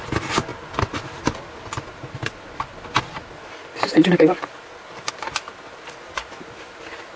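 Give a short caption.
Light clicks and knocks of a laptop's optical CD drive being slid back into its bay in the bottom case and seated.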